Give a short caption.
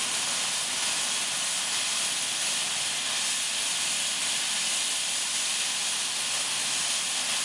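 Eurocopter EC135 helicopter running on the ground with its main rotor turning: a steady high turbine whine over rotor noise, unchanging in level.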